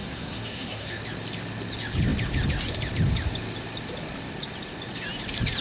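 A flock of small songbirds, juncos and finches, twittering with many quick, high, falling chirps in two flurries, the first about a second in and the second near the end. Low rumbles come up about two and three seconds in.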